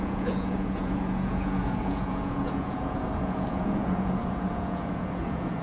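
Electric train running, heard from inside the carriage: a steady rumble of wheels on rail with a low hum and a fainter whine that slides slowly lower, plus scattered light ticks.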